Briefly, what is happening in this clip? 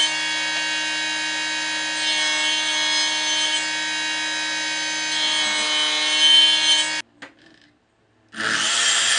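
Table saw motor spinning up and running with a steady whine, swelling louder several times as narrow pine stock is fed through the blade.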